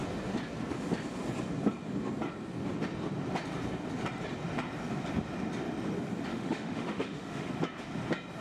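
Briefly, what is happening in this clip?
A train running along the line, heard from on board: a steady rumble with frequent clicks of the wheels over rail joints.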